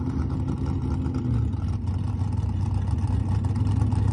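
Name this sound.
car engine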